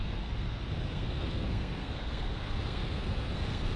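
Steady rush of wind over the microphone of a motorcycle ridden at highway speed, with road noise blended in and no clear engine note.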